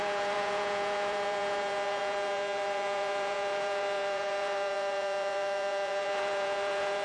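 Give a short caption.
Motor and propeller of a Multiplex Shark RC airplane whining steadily at almost constant pitch under power in flight, picked up close by a camera mounted on the plane, over a steady hiss.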